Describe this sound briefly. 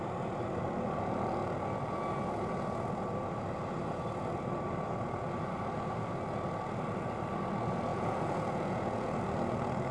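MD 520N NOTAR helicopter running steadily overhead.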